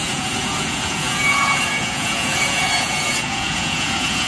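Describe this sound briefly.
Large vertical band saw cutting through a log fed along the saw table.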